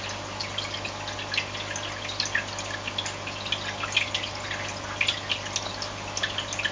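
Aquarium water bubbling and dripping in quick, irregular little plinks over a steady low hum, the sound of the tank's filter or aeration running.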